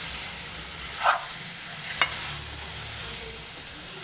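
Marinated chicken sizzling in oil in a non-stick pan with a steady hiss, frying in oil with no water added yet. A metal spatula stirs it, scraping and knocking against the pan twice, loudest about a second in.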